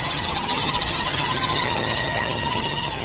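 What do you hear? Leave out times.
Busy outdoor market street ambience: a steady low rumble with indistinct voices and faint wavering tones in the background.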